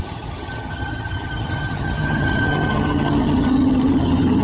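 Diesel engine of a cabover semi truck hauling a flatbed trailer, running and getting louder as it drives past, its engine note rising and strengthening about halfway through.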